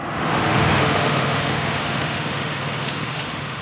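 Steady outdoor background noise that fades in just after the start: an even rushing hiss with a faint low hum beneath it, with no distinct events.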